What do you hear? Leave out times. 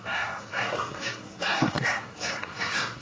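A dog yelping and barking in short, repeated cries while it is being hit.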